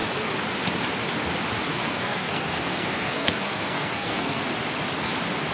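Shallow river water rushing steadily over stones, with a few brief splashes from people swimming in it, the sharpest about three seconds in.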